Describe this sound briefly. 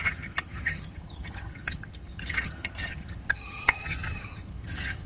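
Hands mixing pieces of fish head with turmeric and salt in a clay bowl: faint wet clicks and squelches of handling throughout.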